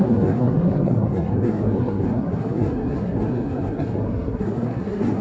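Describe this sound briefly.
Many boots marching in step on pavement, a dense, steady tramp from a large formation.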